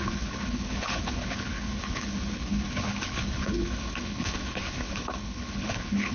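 Slime being kneaded and stretched by hand, giving scattered small pops and clicks, with one sharper pop about five seconds in.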